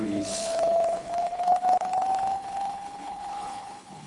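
A single long held note, thin and almost pure, rising slowly and evenly in pitch, with a few faint clicks about halfway through.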